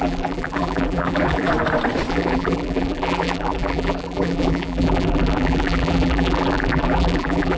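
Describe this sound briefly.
Mountain bike being ridden on a trail: continuous rolling and rattling noise, with no voices.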